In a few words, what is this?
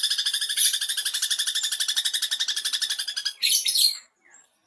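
shrike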